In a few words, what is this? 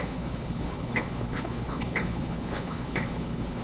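clock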